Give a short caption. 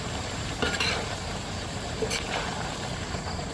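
Chicken pieces sizzling in a pan of masala as it is stirred, with freshly added coriander and chilli powder.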